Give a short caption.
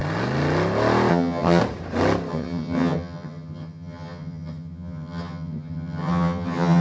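Rock bouncer buggy's engine revving hard in repeated bursts, the pitch rising and falling, with knocks from the buggy working over rock.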